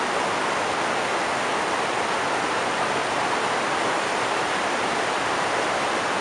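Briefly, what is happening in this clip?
River rapids: water rushing steadily over and between rocks, an even, unbroken rush.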